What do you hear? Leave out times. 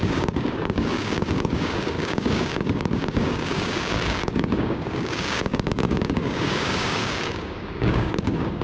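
Aerial firework shells bursting in a dense, near-continuous barrage of bangs, many overlapping, with only brief dips in between.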